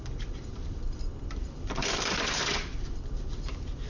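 A deck of tarot cards being shuffled: a few light card clicks, then a loud burst of rapid riffling about two seconds in, lasting just under a second.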